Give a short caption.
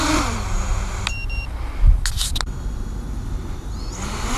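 Small quadcopter's electric motors whining, the pitch wavering up and down.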